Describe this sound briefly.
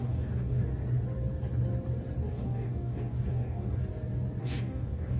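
Steel Bock medium fountain pen nib writing on grid notebook paper: soft scratching strokes as letters are formed, with two brief clicks and a steady low hum underneath. The nib writes very smooth and wet.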